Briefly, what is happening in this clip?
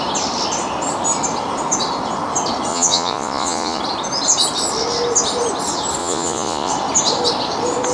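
Garden birds chirping and singing, many short overlapping calls throughout, over a steady background hiss.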